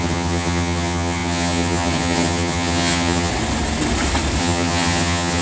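Motor yacht engines running at low speed, a steady low rumble, with wind on the microphone.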